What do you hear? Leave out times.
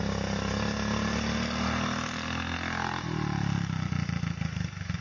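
Ungoverned Briggs & Stratton OHV engine with a Mikuni-style carburetor on a riding lawn mower, driving off under throttle.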